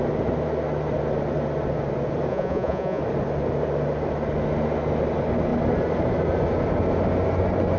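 Motorcycle engine running steadily at low road speed, heard from the rider's position with wind and road noise. It gets a little louder in the last few seconds as the bike speeds up slightly.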